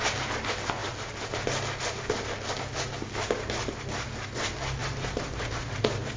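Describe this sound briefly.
Shaving brush working thick lather over a bearded face: a steady rubbing of bristles through the foam.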